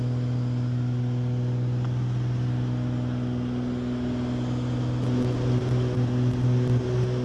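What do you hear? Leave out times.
Twin-engine light aircraft's piston engines and propellers droning steadily in flight.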